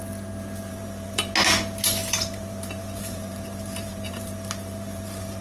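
Silicone spatula stirring flour and a little added water in a stainless steel mixing bowl: faint scraping, with a few sharp knocks about one and a half seconds in. A steady low hum underneath.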